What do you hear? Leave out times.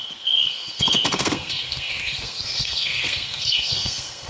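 Several birds chirping and singing throughout.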